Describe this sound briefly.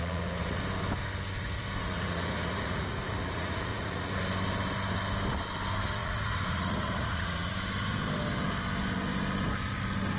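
John Deere 8100 tractor's six-cylinder turbo diesel running steadily under load, pulling a 72-disc Super Tatú eccentric disc harrow through the soil.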